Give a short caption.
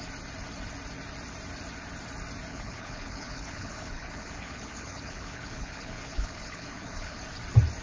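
Chicken pieces sizzling in oil in a frying pan, a steady even hiss.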